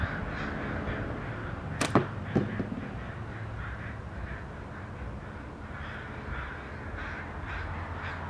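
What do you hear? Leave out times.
One slingshot shot.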